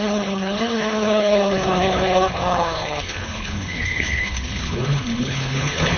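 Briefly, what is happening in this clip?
Competition car engines revving hard through a slalom course. The pitch climbs and drops again and again with each throttle lift and gear change.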